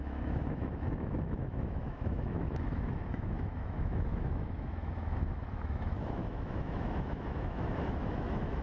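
Motorcycle on the move over dirt and gravel roads, heard from a camera mounted on the bike: a steady rush of wind over the microphone, with engine and road noise underneath.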